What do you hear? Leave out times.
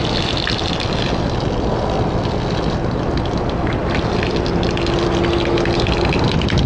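Water from a garden hose spraying onto a car's body panel: a steady spray with a scattered crackle of splashing drops.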